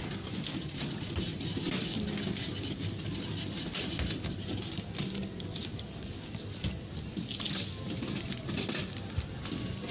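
Checkout-counter handling noise: a handful of sharp knocks and clicks as goods are set down on a stainless-steel counter, over a steady background hum of a busy store.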